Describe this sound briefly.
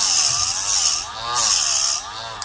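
A hand file rasping on a steel cam-lock latch plate in quick, even strokes, in two runs with a short pause between.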